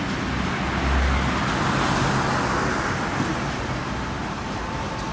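Road traffic noise from a city street, with the hiss of tyres and engines swelling as a vehicle passes about one and a half to two and a half seconds in.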